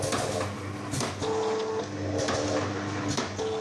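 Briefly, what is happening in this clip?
Automatic vertical sachet packing machine filling and sealing chili sauce sachets: a steady motor hum under a regular clacking of the sealing and cutting mechanism.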